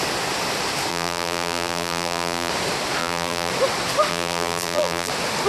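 Water rushing steadily over a small cascade into a rocky stream pool. From about three and a half seconds in, a few brief chirps sound over it.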